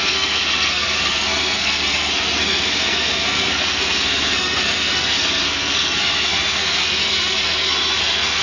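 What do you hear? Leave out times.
Sawmill band saw running steadily while ripping sengon wood into battens: a constant machine drone with the hiss of the blade cutting.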